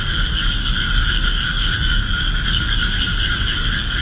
霄裡路160巷, Bade Dist., Taoyuan City - Night in the rice fields
Night in the rice fields, traffic sound, The frog sound, The plane flew through